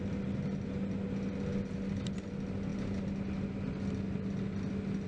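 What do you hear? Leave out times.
Trolleybus running between stops.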